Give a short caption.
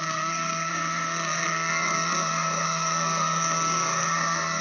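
Small .28 nitro engine of a Losi 8ight-T 1/8-scale truggy idling steadily, warmed up to running temperature. The pitch stays even throughout.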